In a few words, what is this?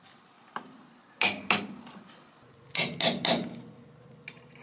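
knocking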